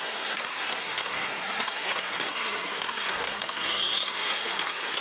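Ice hockey in play: skate blades scraping and carving on the ice, with frequent sharp clicks of sticks and puck, echoing in a mostly empty arena. A brief high tone sounds about four seconds in.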